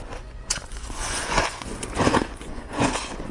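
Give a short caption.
Close biting and chewing of frosty ice: a dense run of crisp crunches and crackles as chunks are bitten off and chewed.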